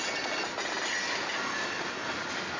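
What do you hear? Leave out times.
Freight train's hopper and tank cars rolling past close by: a steady rumble of steel wheels on rail with high-pitched wheel squeal.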